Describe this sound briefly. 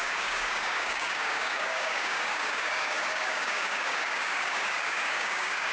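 Concert hall audience applauding steadily and without letup, a sustained ovation calling the performers back on stage for a curtain call.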